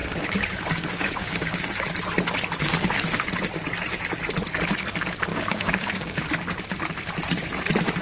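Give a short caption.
Small garden pond fountain splashing steadily, its jet of water falling back onto the pond surface.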